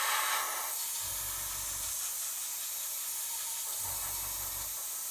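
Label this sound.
airbrush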